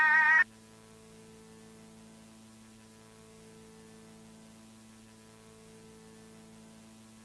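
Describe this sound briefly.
Low, steady electrical hum made of several evenly spaced tones, like mains hum on an analog soundtrack.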